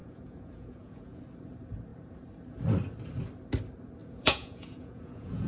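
Kitchen counter handling noises: two sharp knocks a little under a second apart, about halfway through, as food is prepared with a knife, with a few softer thuds around them.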